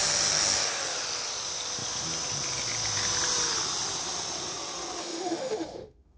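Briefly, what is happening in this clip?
An angle grinder and an electric drill running together.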